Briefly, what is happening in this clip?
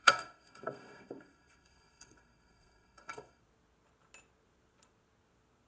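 A small flat blade prying a metal plate off a rusted pressed-steel Tonka toy-truck part.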